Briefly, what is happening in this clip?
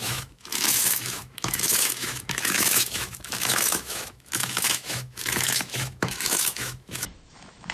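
Hands squeezing and pressing slime, which gives rapid crackling and crunching clicks: first a foamy slime and a clear slime packed with plastic beads.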